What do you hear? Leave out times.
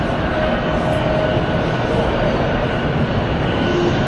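Steady ambience of a large metro station concourse: an even low rumble with faint distant voices.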